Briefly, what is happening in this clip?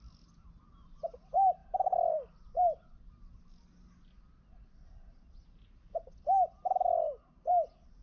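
Spotted dove cooing.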